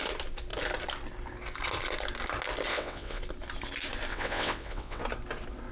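Foil wrapper of a Topps football card pack crinkling and tearing as it is ripped open by hand, then rustling as the stack of cards is pulled out. The crackling is densest in the first three seconds and thins out after.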